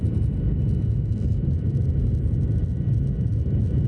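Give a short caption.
Jet airliner's underwing turbofan engines heard from inside the cabin as they spool up for takeoff.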